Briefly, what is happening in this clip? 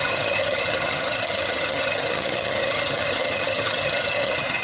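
Borewell drilling rig running steadily while the bore, which has struck water, pushes muddy water up and out.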